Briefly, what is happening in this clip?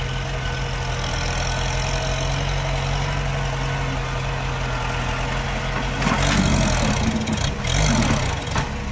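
Farm tractor's diesel engine running steadily as its front blade pushes against a tree stump, with a few louder surges under load. There is one sharp knock late on.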